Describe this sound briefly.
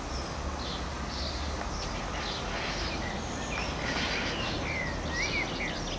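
Birds chirping and calling in short repeated notes, over a faint steady low rumble.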